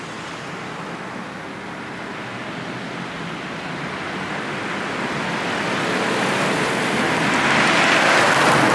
Cl. 75 #28:97, Bogotá, Colombia - little busy environment Bogota
This place is a sidewalk path in a middle stratum neighborhood, located in Bogotá. This place has a little crowded environment where you can hear Cars and motorcycles move from one place to another and it gets pretty close to the microphone.
You can also hear in the distance some dog barking and birds. The audio was recorded in the afternoon, specifically at 8 pm. The recorder that we used was a Zoom H6 with a stereo microphone and a xy technique.